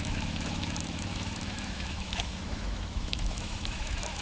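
Low wind rumble on the microphone, with a baitcasting reel being cranked in on a retrieve, a low steady whir over the first couple of seconds, and a few faint clicks.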